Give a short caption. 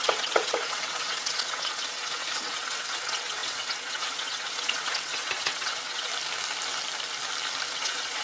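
Ginger, garlic, chilli, coriander, mint and curry-leaf paste sizzling and crackling in hot oil with bay leaves in a nonstick pan.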